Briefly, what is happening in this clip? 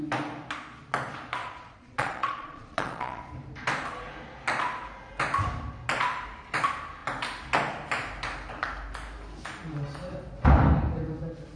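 Table tennis rally.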